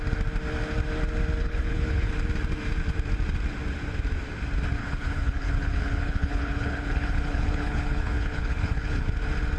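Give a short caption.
Sport motorcycle engine running while riding, over a steady rush of wind on the microphone. The engine note climbs slowly and changes pitch several times as speed changes.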